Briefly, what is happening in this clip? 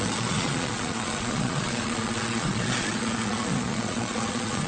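Factory machinery running.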